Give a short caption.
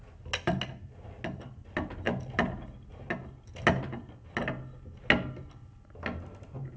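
A Pearl bass drum pedal's metal hoop clamp being seated on the bass drum hoop and its wing nut turned by hand.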